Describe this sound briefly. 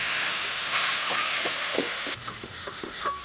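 Spice paste sizzling and hissing in hot oil in a wok, a little water just added, with light knocks.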